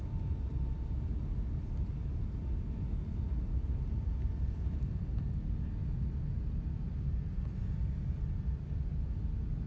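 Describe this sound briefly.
Airbus A380 passenger cabin on the takeoff run: a steady low rumble of jet engine and runway noise.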